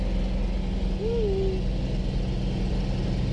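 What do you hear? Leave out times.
Piston engine of a single-engine high-wing jump plane idling with a steady low drone.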